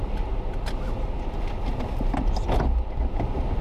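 Steady low rumble of a car heard from inside its cabin, with a few light clicks and a single short knock about three-quarters of the way through.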